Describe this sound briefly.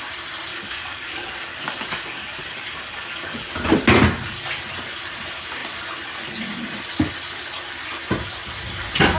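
Tap water running steadily into a bathtub, with a few sharp knocks over it.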